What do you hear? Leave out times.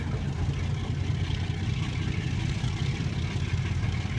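GE B23-7 diesel-electric locomotive's engine rumbling steadily as it pulls a string of boxcars, with the steady rumble and clatter of the freight cars rolling past.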